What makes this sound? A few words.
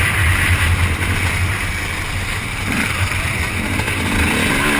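motorcycle engine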